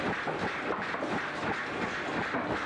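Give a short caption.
Workshop machinery running with a steady, dense clatter of rapid knocks over a continuous mechanical din.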